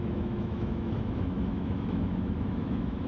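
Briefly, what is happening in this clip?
BMW 118d's four-cylinder turbodiesel engine heard from inside the cabin while the car is driven at pace, over steady road and tyre noise. Its note climbs and falls back several times as it pulls through the revs.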